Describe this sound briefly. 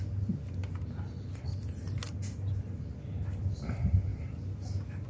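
Scattered light clicks and scrapes of hands handling a 1:18 diecast model car while its front hood is freed and lifted open, over a steady low hum.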